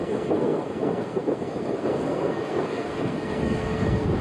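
Airbus A320neo's CFM LEAP-1A turbofan engines at taxi power as the jet rolls past: a steady rush of engine noise with a faint high whine that grows clearer near the end.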